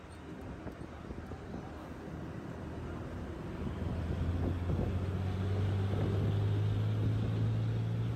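Road noise from a moving car: a steady low engine hum with tyre and wind noise, growing louder about three and a half seconds in.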